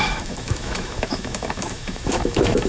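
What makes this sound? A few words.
cylinder head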